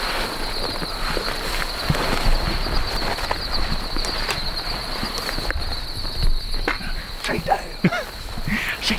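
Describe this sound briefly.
A steady, high-pitched chorus of crickets, with irregular footsteps swishing through tall dry grass.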